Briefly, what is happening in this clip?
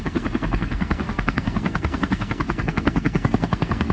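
Drone's propellers and motors whirring steadily with a fast, even pulsing.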